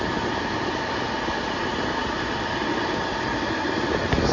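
Jeep Liberty's heater blower running steadily, air rushing out of the dashboard vents with a faint steady whine.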